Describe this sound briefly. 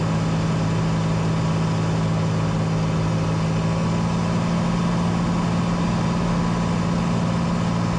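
Light aircraft's engine and propeller running steadily.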